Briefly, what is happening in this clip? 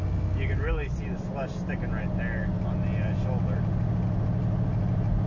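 Semi-truck diesel engine droning steadily, heard from inside the cab while driving at highway speed.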